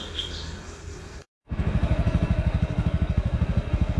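Motorcycle engine running close by as the bike is ridden, a loud, rapid, even putter that starts abruptly about one and a half seconds in after a brief break. Before it there is a quieter low hum with a few short high chirps.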